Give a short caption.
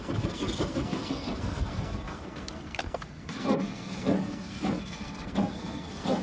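Baldwin steam locomotive.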